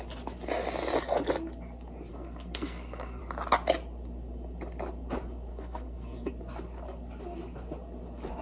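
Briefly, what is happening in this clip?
A child eating lychee jelly pudding.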